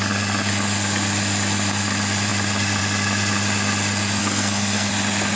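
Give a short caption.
Atta chakki stone flour mill running steadily while wheat grain is fed into its grinding stones: a constant machine hum with a strong low drone.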